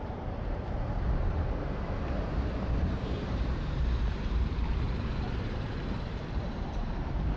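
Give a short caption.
Road traffic around a mall parking lot: cars passing in a steady, heavy low rumble.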